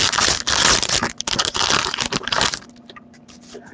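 Hockey card pack wrapper crinkling and tearing as it is ripped open and crumpled by hand, a dense crackle for about three seconds that then stops.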